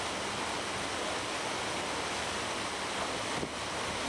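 Steady rushing noise of water churned along the hull of a moving lake cruise boat.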